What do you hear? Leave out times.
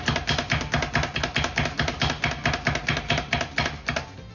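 Hand-pumped plunger food chopper chopping lemon peel on a wooden cutting board.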